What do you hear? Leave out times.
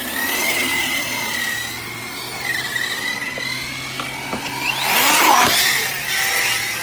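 Large Arrma electric RC truck driving hard: its brushless motor whines, the pitch rising and falling with the throttle. Several short, loud bursts of noise are heard along the way, from the tyres and the hits on the ground.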